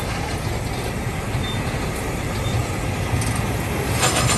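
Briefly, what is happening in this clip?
Loaded log wagons of a freight train rolling past at close range, a steady low rumble of steel wheels on the rails.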